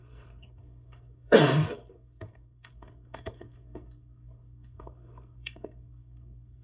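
A woman chewing a mouthful of food, with small mouth clicks, and one loud, short cough about a second in, clearing cornbread that went down the wrong pipe.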